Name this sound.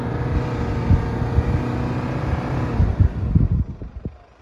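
SUV engine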